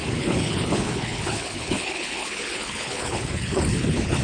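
Passenger train coaches rolling along the track, their steel wheels rumbling and clacking over the rails. The rumble eases for about a second near the middle, then picks up again.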